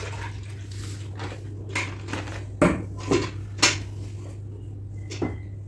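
Hand-laundry handling noises: a plastic detergent packet crinkling and clothes being moved, with a few sharp knocks and clinks against a steel tub, loudest a little after the middle.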